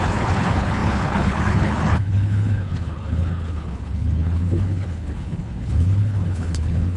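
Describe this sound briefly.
Car driving in slow traffic, heard from inside the cabin: a low steady engine and road hum with loud tyre and road hiss while in a road tunnel.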